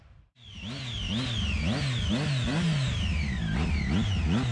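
Triumph Daytona 675's three-cylinder engine revved in a run of quick throttle blips, starting about half a second in, each one rising and falling in pitch. Over the exhaust note sits a high whistle that climbs and drops with the revs: the Triumph triple's characteristic whistle.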